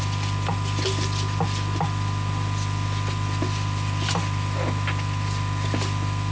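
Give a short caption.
Scattered light clicks and knocks from the plastic housing and parts of a Stihl MS 170 chainsaw being handled and wiggled to work a part loose; the saw is not running. A steady low hum runs underneath.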